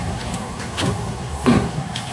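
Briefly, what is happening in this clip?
Scattered soft rustles and taps as a bare hand tears grilled chicken in a paperboard takeout box, over a steady low hum.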